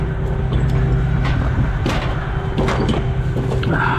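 A Peterbilt semi truck's diesel engine idling steadily, with an even hum and a constant tone over it. Scattered short knocks and clicks, such as steps and gear on the wooden trailer deck.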